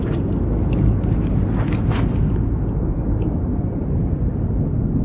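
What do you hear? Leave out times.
Muffled underwater battle sound from a film soundtrack: a steady low rumble with the high end cut off.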